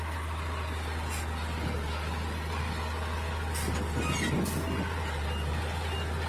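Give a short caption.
Heavy diesel earthmoving machinery running steadily.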